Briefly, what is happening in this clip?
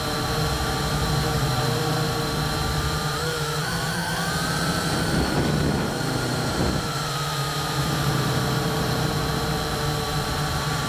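Quadcopter drone's electric motors and propellers whining steadily in flight, heard close up from the drone's own onboard camera. The pitch drifts gently up and down as it manoeuvres.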